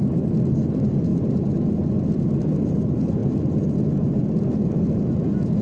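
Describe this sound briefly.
Steady low cabin noise of a jet airliner in flight, heard from inside the cabin: engine and airflow noise at an even level, without change.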